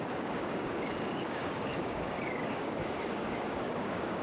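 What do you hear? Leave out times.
Steady surf of small waves breaking on a sandy beach.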